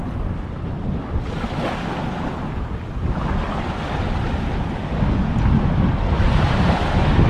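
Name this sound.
waves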